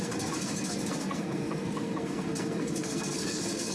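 Airbus jetliner heard from inside the cabin while rolling on the ground after landing: a steady low engine and cabin hum with a run of light, regular clicks, several a second.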